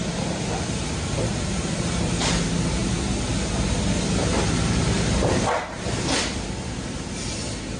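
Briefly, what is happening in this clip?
Steady drone of mill machinery and chain conveyors running, with about five sharp knocks as peeled round wooden posts are stacked against one another.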